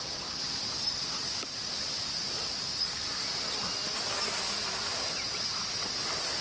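Insect chorus in the mountains: a steady, high-pitched, continuous drone.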